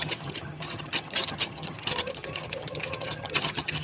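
Coconut milk curry at a rolling boil in a steel pot, bubbles popping in quick irregular clicks.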